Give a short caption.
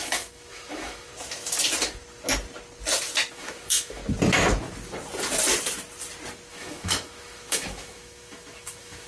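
Irregular clicks, knocks and pulling noises as the old leather midsole is pried and torn off a welted boot with pincers, with a few louder knocks of the boot and tools against the bench.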